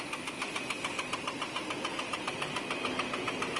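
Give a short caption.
High-speed label die-cutting machine running.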